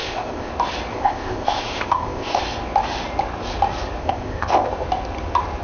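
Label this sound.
ticking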